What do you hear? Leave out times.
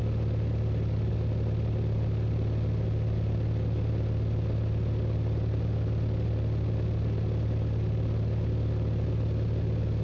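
Single-engine light aircraft's piston engine and propeller running steadily, heard inside the cockpit as a loud, even drone with a strong low hum.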